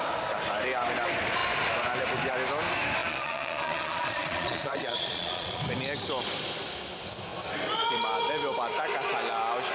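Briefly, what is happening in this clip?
Basketball dribbled and bouncing on a wooden gym court during live play, with players' voices echoing in the hall.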